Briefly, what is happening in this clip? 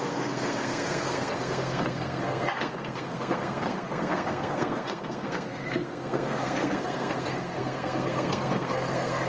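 Caterpillar 330F hydraulic excavator's six-cylinder diesel engine running steadily under working load, with hydraulic hiss as the arm swings and lowers the concrete pulverizer.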